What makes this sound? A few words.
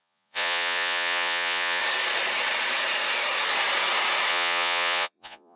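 hair dryer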